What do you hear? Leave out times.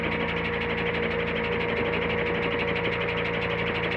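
Electric-powered Roban 800-size Airwolf scale RC helicopter, its motor and rotors running at flying speed with a steady whine as it lifts off the grass and hovers low.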